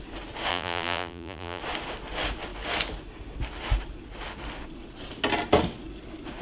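Serrated knife sawing through a sponge cake's crust and crumb, a run of short, scratchy strokes at irregular intervals that stops abruptly shortly before the end.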